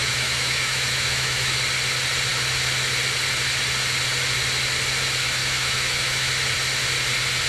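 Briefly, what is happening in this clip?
Cirrus SR22 in cruise flight: the six-cylinder piston engine and propeller drone steadily under a constant rush of air noise, with no change in power.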